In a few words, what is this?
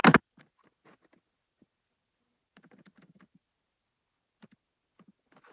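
knocks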